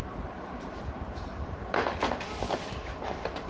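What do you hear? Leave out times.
Light clicks and knocks of hard plastic Beyblade parts being handled.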